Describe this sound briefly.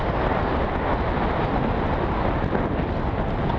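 Heavy wind buffeting on the microphone of a rider-mounted camera as a mountain bike rolls fast along a dirt trail, mixed with the rumble of knobby tyres on dirt.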